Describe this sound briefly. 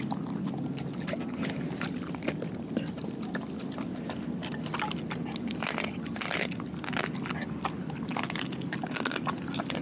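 Dog chewing and crunching raw food.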